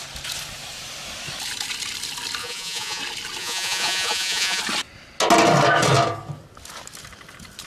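Water poured from a vessel into a large aluminium cooking pot, splashing into it, growing louder over the first few seconds. After a short break about five seconds in, a louder gush of water lasts about a second.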